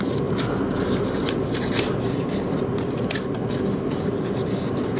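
Small folded paper note crinkling and rustling as fingers unfold it, with scattered light ticks and crackles.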